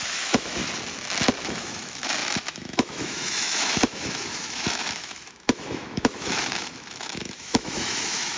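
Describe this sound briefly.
A fireworks display: fans of comets shot up in volleys, with a steady hiss and many sharp cracks and bangs.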